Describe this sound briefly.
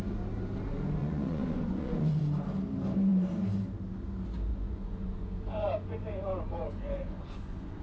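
Diesel engine and hydraulics of a John Deere knuckleboom log loader heard from inside its cab: a loud, steady low drone that swells now and then as the boom and grapple work. Scattered short knocks and clatter sound through it.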